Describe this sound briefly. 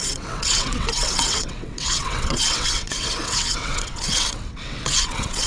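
Spinning fishing reel ratcheting in repeated rasping spells with short breaks, the reel's gears and drag working as a hooked fish is fought and reeled in.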